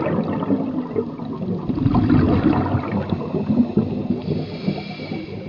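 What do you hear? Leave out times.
Scuba diver breathing through a regulator underwater: a short hissing inhale with a faint whistle.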